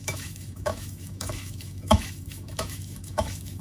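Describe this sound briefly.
Raw beef strips for yukhoe being tossed by a plastic-gloved hand with sesame oil and seasoning in a glass bowl.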